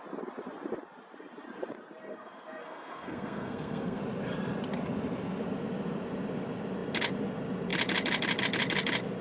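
Street traffic noise, then near the end a rapid burst of camera shutter clicks, about eight a second for just over a second.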